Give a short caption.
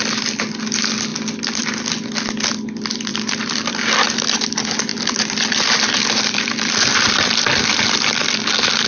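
Clear plastic packaging of a false-eyelash set crinkling and crackling as hands work at it to open it, loud and uneven.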